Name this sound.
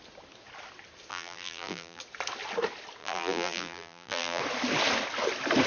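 wading in water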